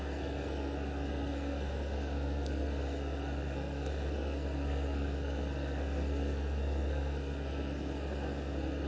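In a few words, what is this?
machine hum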